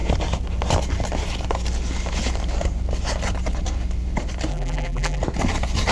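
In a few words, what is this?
cardboard box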